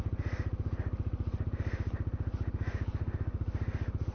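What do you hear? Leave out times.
Bajaj Dominar 400's single-cylinder engine idling steadily with an even, rapid beat, warming up just after a cold start in sub-zero temperatures.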